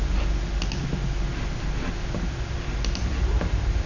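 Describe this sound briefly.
Computer mouse clicking.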